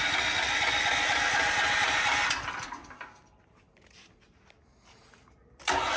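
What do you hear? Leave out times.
Electric starter cranking the 457 cc single-cylinder engine of a Westinghouse WGen9500 portable generator. The engine does not catch because the fuel valve is shut off.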